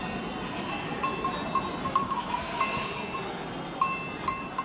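Metal bell on a goat's collar clanking irregularly, about nine strikes, each with a short ringing tone, as the goats move about at the hay.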